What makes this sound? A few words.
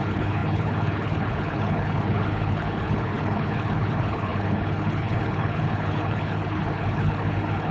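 hum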